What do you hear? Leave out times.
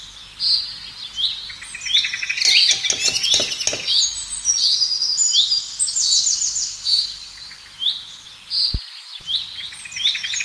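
Small birds chirping and singing.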